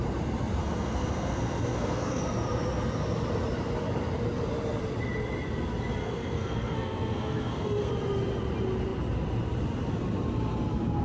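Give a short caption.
JR West electric multiple-unit train running along the station platform.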